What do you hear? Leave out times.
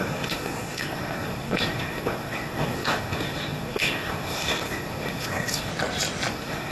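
A child biting into and chewing a juicy round fruit: faint, irregular wet clicks and smacks of the mouth, a few sharper ones among them.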